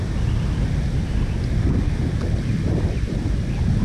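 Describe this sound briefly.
Wind buffeting an open-air camera microphone: a steady low rumbling noise.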